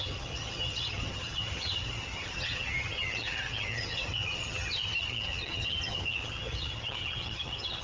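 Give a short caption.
Outdoor birdsong: small birds chirping and twittering at a high pitch over a steady low rumble.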